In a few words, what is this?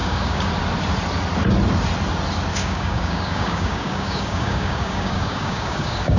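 dump truck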